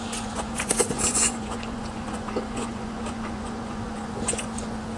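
Close-miked slurping of stir-fried noodles, loudest about a second in, followed by quieter wet chewing clicks.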